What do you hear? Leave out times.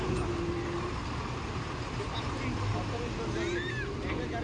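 Tata dump truck driving slowly past at close range, its diesel engine running steadily with tyre noise on the wet gravel road.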